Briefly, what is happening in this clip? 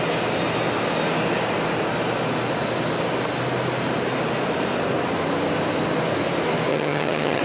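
Airbus A340's four jet engines running steadily at low thrust as the airliner taxis, a continuous roar.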